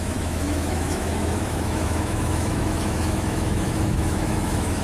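Diesel engine of a SANY truck-mounted crane running steadily under load as it hoists a toppled rotary drilling rig upright.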